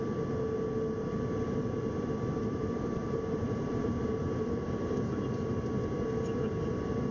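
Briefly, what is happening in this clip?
Cockpit noise of the An-225 Mriya on final approach: a steady rush of airflow and engine noise from its six Progress D-18T turbofans, with several whining tones that drift slowly lower in pitch.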